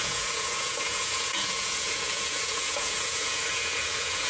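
Chicken pieces sizzling in hot fat in a pot on a gas burner, with a metal utensil clinking and scraping against the pot as pieces are lifted out. The loudest clink comes about one and a half seconds in.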